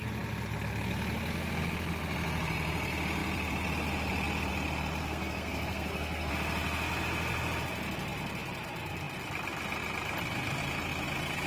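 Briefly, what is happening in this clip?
Sonalika tractor's diesel engine running steadily while it hauls a loaded trolley.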